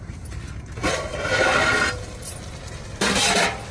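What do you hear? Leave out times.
Metal pot lid being worked loose and lifted off a cooking pot.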